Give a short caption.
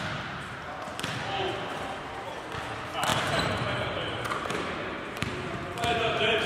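Basketballs bouncing on a hardwood gym floor, a string of short thuds, with people talking and calling out over them throughout.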